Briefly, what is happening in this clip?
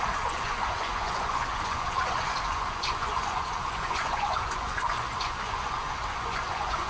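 Steady trickling of running water, with faint scattered ticks.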